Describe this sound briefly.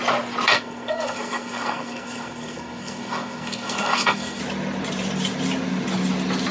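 Butter in a paper wrapper rubbed around the cups of a metal muffin tin to grease it.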